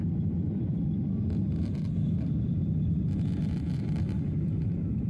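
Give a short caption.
Steady low roar of a Boeing 737-800's CFM56-7B turbofan engines and rushing air, heard inside the cabin during the climb after takeoff.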